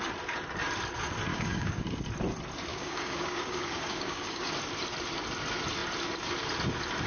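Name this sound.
shopping cart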